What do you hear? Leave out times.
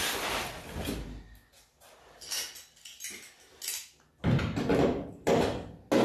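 18-gauge sheet-steel rocker panel being pushed and slid into place against the car's lower body by hand: metal scraping and rubbing on metal, with several knocks.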